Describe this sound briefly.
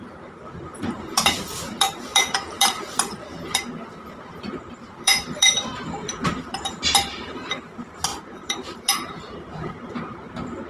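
A metal spoon scraping and clinking against a glass bowl and a stainless steel plate as cooked chicken pieces are spooned out. Irregular sharp clinks come in clusters.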